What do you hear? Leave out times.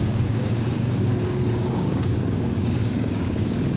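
Steady street and road noise from a slow-moving ride behind a car, a low rumble without clear tones.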